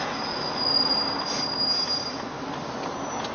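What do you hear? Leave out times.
Steady road and engine noise from a vehicle driving on an urban road.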